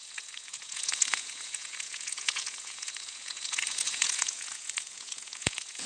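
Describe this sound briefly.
Corn and egg frying in a small pan over a campfire: a steady sizzle with sharp crackles and pops, two of them loud.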